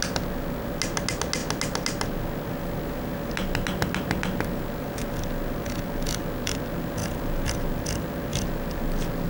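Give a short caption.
Mechanical keys of a 12-key macropad fitted with Akko CS switches being typed on.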